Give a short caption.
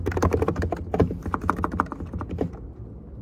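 Typing on a computer keyboard.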